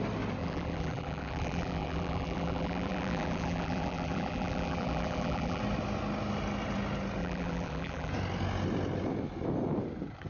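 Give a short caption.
Mahindra tractors' diesel engines running hard under heavy load while towing a tractor out of deep sand on a rope; the engine note holds with a slight waver.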